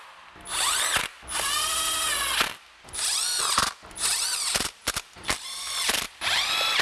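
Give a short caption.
Cordless power driver running in valve cover bolts: a dozen or so short spins in quick succession, each winding up and dropping off.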